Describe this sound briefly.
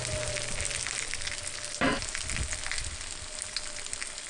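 Food sizzling and crackling in a hot pan.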